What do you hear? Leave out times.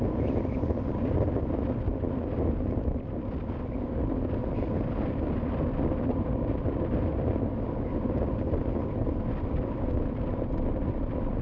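Steady wind noise rushing over the microphone of a camera riding on a moving bicycle.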